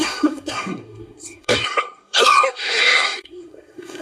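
A person coughing in a short fit: a string of harsh coughs over about three and a half seconds, the loudest in the second half, with some throat clearing.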